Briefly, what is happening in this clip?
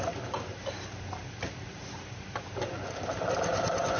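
Brother PQ1500 straight-stitch sewing machine stitching through the layered edge of a cloth pad.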